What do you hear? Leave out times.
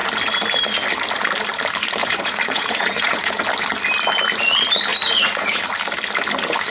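Steady rush of running water, like a tap or small trickle pouring.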